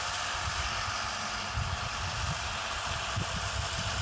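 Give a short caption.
Massey Ferguson 6480 tractor's six-cylinder diesel engine working steadily under load while pulling a plough through the soil.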